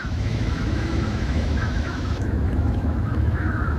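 Outdoor ambience: a low, steady rumble with faint bird calls in the distance, a few short calls early on and again in the second half.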